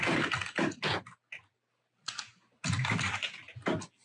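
Typing on a computer keyboard: two quick runs of keystrokes, each about a second long, with a pause of a second and a half between them.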